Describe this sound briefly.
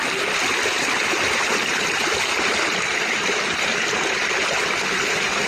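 Muddy rainwater rushing and splashing steadily through a narrow channel cut in an earthen ditch bank, churning white where it pours into the pool below.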